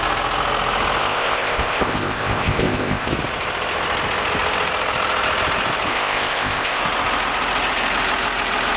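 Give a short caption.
1996 Ford F800 dump truck's engine idling steadily.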